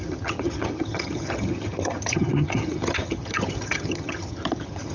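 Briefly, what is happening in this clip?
Two people chewing and biting into tandoori chicken, with irregular sharp smacks and clicks of mouth sounds, plus the odd tear of meat by hand.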